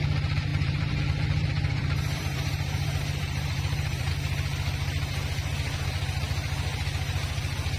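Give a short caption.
Band sawmill running steadily as its blade cuts a slab lengthwise off a log: a constant low motor hum under an even hiss of the blade in the wood.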